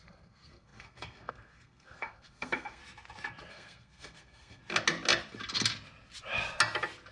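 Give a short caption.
Pliers gripping and bending a nail through a wheel axle hole, a nail standing in for a missing cotter pin.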